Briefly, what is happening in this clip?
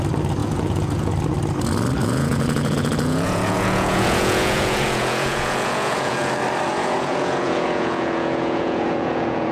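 Twin-turbo Camaro drag car running at the starting line beside another car.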